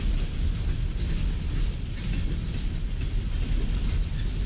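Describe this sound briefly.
Coal gondola cars of a freight train rolling past: a steady rumble of steel wheels on rail with scattered clanks and rattles.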